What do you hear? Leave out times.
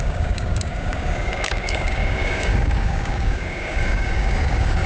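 Electric mountainboard's dual rear motors whining as the board accelerates.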